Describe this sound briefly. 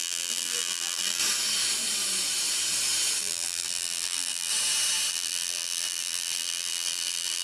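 Dental suction hissing steadily as it draws air from the patient's mouth during laser removal of gum tissue.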